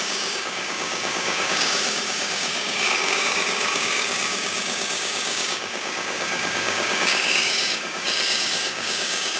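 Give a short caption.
Homemade belt grinder running, its abrasive belt sanding the wooden handle scales of a knife pressed against the platen: a steady, loud, hissing grind, with a few short dips now and then.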